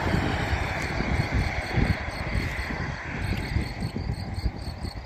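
The rush of a TGV high-speed train that has just passed, dying away, with wind buffeting the microphone. Insects chirp steadily at a high, regular rate.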